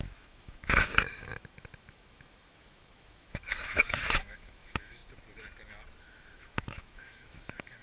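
Handling noise from a camera being gripped and turned: two bursts of scraping and knocking, about half a second in and again around three and a half seconds in, then a few isolated clicks.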